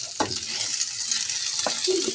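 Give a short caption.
Hot oil with cumin seeds sizzling steadily in a frying pan as mashed boiled potatoes are scraped in from a bowl, with a few light knocks along the way.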